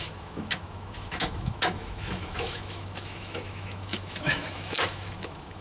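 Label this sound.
power tool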